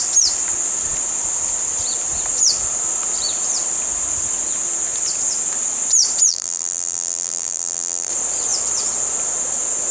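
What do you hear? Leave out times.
Steady high-pitched insect chorus drones throughout.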